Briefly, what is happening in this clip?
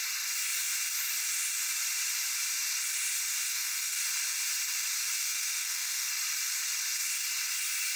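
Handheld gas torch flame hissing steadily while it heats a small steel part to a glow.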